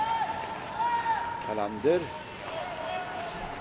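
Mostly a man's voice commentating in Swedish, with short pauses, over faint arena background noise.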